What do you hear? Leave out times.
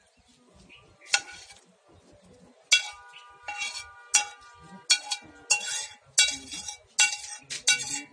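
A spoon clinking repeatedly against a bowl as the turmeric pickle is stirred.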